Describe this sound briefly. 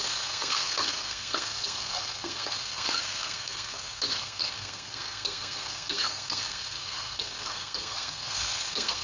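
Frog meat frying and sizzling in oil in a metal wok, with a steady hiss. A metal spatula scrapes and clinks against the wok many times at irregular intervals as it stirs.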